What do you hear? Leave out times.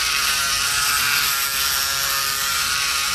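Handheld electric shaver running steadily against the face as it shaves off stubble: a constant buzz with a hiss over it.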